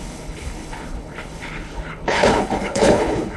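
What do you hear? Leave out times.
Dog licking and smacking its lips after a snack: a few sharp, irregular wet clicks.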